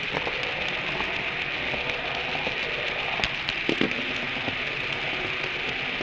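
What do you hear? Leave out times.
Märklin HO model train running along the layout track, picked up close by a small camera riding on it: a steady hiss and crackle with scattered sharp clicks.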